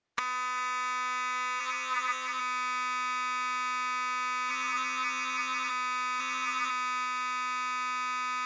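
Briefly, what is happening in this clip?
FOS (Faraday) 6120 fire alarm horn sounding continuously.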